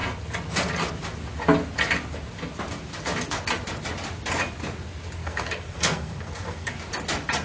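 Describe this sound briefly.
Irregular light metallic clicks and ticks of a wrench and hands working the loose nuts on a mini excavator's hydraulic control levers, over a faint low hum.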